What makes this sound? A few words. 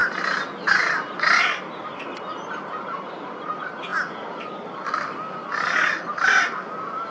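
crow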